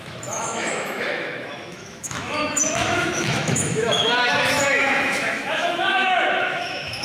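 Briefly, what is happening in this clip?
Live basketball game in a gymnasium: the ball bouncing on the hardwood floor, with short high sneaker squeaks and players calling out to each other.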